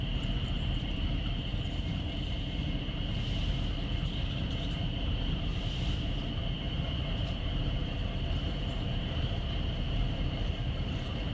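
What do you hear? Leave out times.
Canadian National diesel-electric locomotives running light at low speed, a steady engine drone with constant tones.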